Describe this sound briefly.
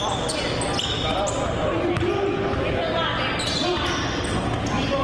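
Basketball gym sound: players' and bystanders' voices echoing in the hall, with a ball bouncing on the hardwood floor.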